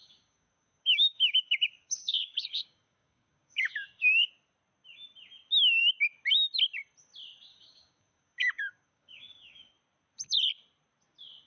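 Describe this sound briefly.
Black-breasted Oriental magpie-robin singing: short phrases of varied whistled notes that swoop up and down, with brief pauses between phrases.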